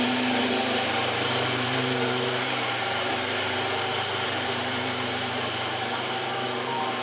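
Electric kitchen mixer grinder (mixie) running steadily with a continuous motor drone, grinding soaked and dried rice into flour.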